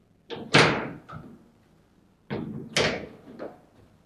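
Foosball table in play: sharp knocks and clacks of the ball against the plastic figures, rods and table walls, in two quick bursts, the loudest just under a second in.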